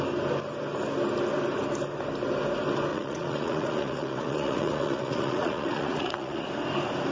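Automatic transmission fluid draining in a thin stream from the open Ford FNR5 transmission case, pouring and splashing steadily into a drain pan, with a steady low hum underneath.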